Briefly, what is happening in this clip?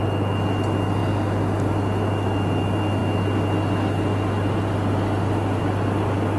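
Steady low electrical hum with an even background hiss and a faint high whine, unchanging throughout, from the recording equipment; the larva's biting is not heard.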